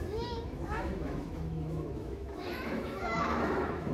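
Young children's voices chattering and calling out, growing louder and busier about three seconds in.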